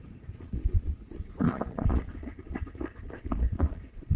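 Freight train rolling slowly past close by: irregular clunks and clicks from the wheels and cars on the rails, with low rumbles between them and the loudest knock about two seconds in.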